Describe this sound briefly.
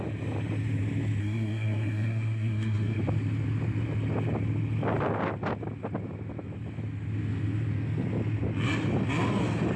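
An engine idles steadily.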